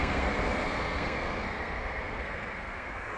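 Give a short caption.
Two Tokaido Shinkansen high-speed trains passing on an elevated viaduct, one after the other.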